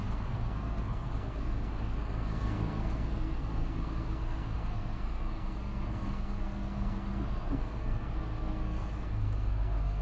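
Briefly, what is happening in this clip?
John Deere 6930 tractor's six-cylinder turbo diesel engine running steadily, its note shifting in pitch several times.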